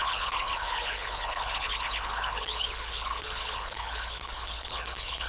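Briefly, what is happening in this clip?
Dense chorus of many small birds chirping and twittering together, with scattered sharp clicks and a low steady hum underneath.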